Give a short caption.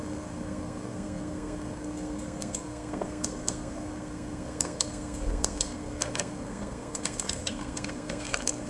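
Computer keyboard typing and clicking: short, irregular keystrokes scattered throughout, a few sharper than the rest, over a faint steady hum.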